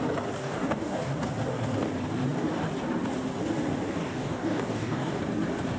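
Racing stand-up jet skis running at high revs, a steady loud engine drone whose pitch wavers up and down as the riders throttle through the turns.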